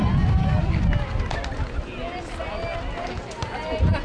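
Voices of players and spectators calling out and chattering across a softball field, with a low wind rumble on the microphone that fades after the first second. One sharp click about one and a half seconds in.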